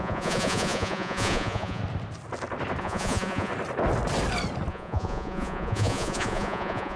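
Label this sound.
gunfire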